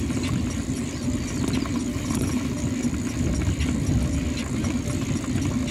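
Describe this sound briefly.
Steady riding noise from a bicycle rolling along an asphalt road: wind rumbling on the microphone over the hum of the tyres.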